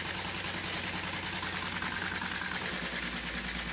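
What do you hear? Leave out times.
Homemade single-cylinder steam engine running on steam: a steady hiss of escaping steam over a fast, even running rhythm.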